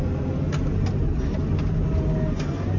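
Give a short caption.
Komatsu wheel loader's diesel engine running under load while pushing snow, its pitch rising and falling as the throttle changes, with scattered clanks and knocks from the machine and its snow pusher.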